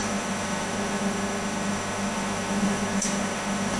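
Steady electrical mains hum with a buzzy stack of overtones, unchanging throughout.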